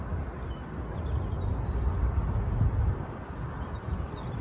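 Outdoor ambience: a fluctuating low rumble of wind on the microphone, with a few faint short bird chirps.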